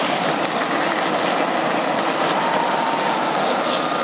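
The full field of NASCAR Cup stock cars' pushrod V8 engines running together on pit road just after being fired up, a loud steady wash of engine noise.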